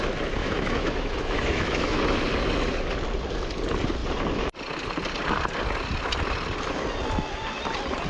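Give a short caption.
Mountain bike ridden down a rough, stony dirt singletrack: wind rushing over the camera microphone mixed with the rumble and rattle of the tyres and frame on loose stones.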